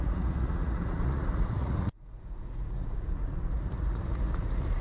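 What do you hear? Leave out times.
Road and wind noise inside a moving small van with a window partly open: a loud, steady low rumble.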